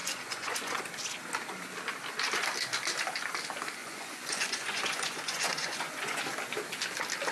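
Several dogs eating from stainless steel bowls on stands: a dense, irregular patter of chewing, licking and metal bowl clicks, busiest about two and a half seconds in and again through the second half.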